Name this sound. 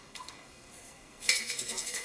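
jar of sugar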